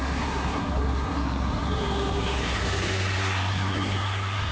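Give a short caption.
Heavy diesel truck engines and passing road traffic.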